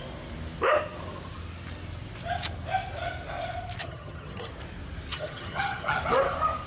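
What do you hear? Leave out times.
Puppies yipping and barking.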